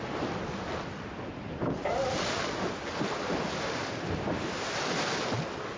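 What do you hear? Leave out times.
Sea water rushing around a racing sailboat's hull.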